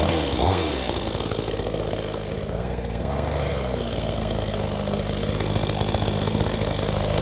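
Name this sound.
chainsaw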